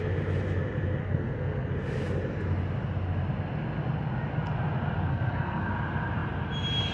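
Steady low rumble of an idling engine, with a faint thin high whistle near the end.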